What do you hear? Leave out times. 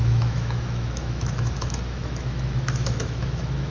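Computer keyboard being typed on: sparse, scattered keystrokes over a steady low hum.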